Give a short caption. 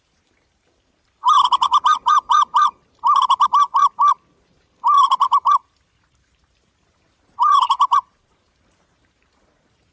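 Zebra dove calling.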